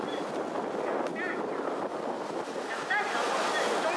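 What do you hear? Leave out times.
Harbour water rushing and splashing along the hull of a moving sightseeing ship, with wind buffeting the microphone and passengers' voices faintly in the background.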